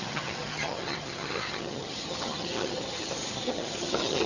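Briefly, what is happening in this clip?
Narrow-gauge steam train running on the rails, with steady wheel noise and clicking over rail joints.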